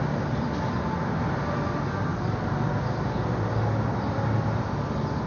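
Steady background noise of distant road traffic, with a low hum.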